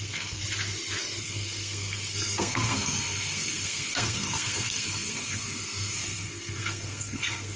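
Hot oil sizzling steadily in a frying pan where sliced onions have just been deep-fried golden and crisp, with a few light clicks and knocks.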